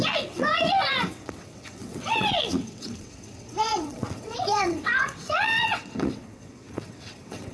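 Young children's voices: a run of short, high-pitched calls and shouts, about six of them with pauses between, while playing.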